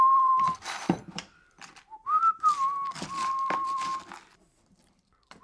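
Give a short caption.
A man whistling a few long, steady notes of about the same pitch in three phrases.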